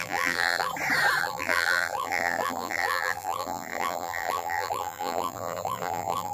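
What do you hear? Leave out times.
White-breasted waterhen calls.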